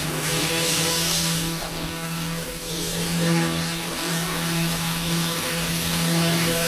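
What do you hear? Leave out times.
Eachine E120S RC helicopter in flight: a steady motor and rotor whine holding one pitch, with a rushing rotor noise that swells and fades several times.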